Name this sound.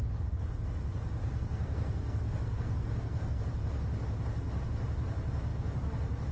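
ship engine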